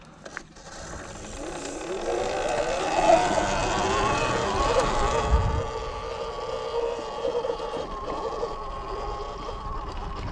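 Sur-Ron Light Bee X electric dirt bike's motor whining, rising in pitch as the bike picks up speed, then holding a steady whine while cruising, over a low rumble.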